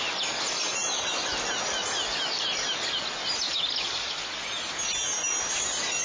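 Outdoor nature ambience: many small birds chirping in quick falling notes, with wind chimes ringing high tones, over a steady background hiss.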